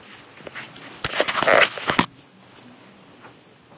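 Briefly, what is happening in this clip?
Scuffling and thuds of movement on carpeted stairs: scattered rustles and knocks.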